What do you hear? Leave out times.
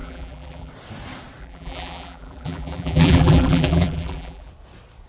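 Pigeons cooing in a rock cave.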